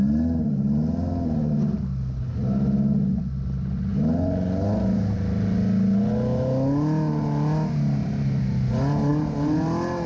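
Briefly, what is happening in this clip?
Dune buggy engine revving up and down over and over as the buggy drives over sand dunes.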